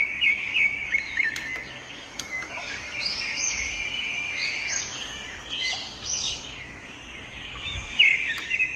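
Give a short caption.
Small birds chirping and twittering without a break, a busy chorus of quick high chirps.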